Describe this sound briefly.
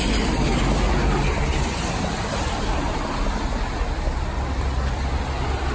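Steady low rumble of wind buffeting a phone microphone outdoors.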